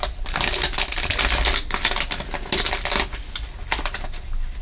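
Clear plastic card sleeve crinkling and rustling as it is opened and handled, with scattered light clicks.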